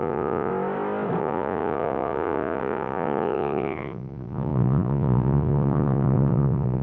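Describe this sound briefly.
Ford Anglia drag car's engine held at high revs, its pitch wavering up and down.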